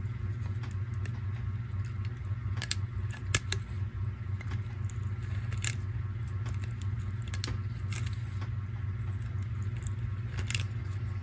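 A handful of faint metallic clicks as a key is turned in a cutaway lever padlock, moving its brass levers and sliding plate, over a steady low hum.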